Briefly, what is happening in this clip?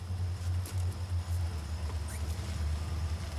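A low, steady engine rumble that starts just after the opening moment and holds even.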